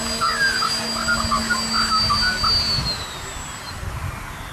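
Electric RC model plane's motor whining at a steady pitch, cutting out about three seconds in.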